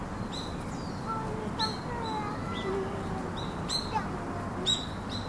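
Birds calling outdoors: short, sharp, high chirps at irregular intervals, several in quick succession near the end, over a steady background hiss.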